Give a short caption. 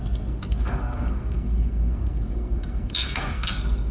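Light clicks and taps of hand-threading a Juki MO-6700DA serger.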